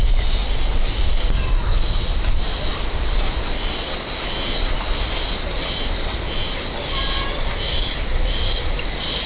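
Wind buffeting the microphone with a low rumble, under the steady high chirring of insects that comes in repeated pulses.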